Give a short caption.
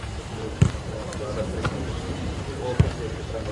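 Footballs being kicked on a grass training pitch.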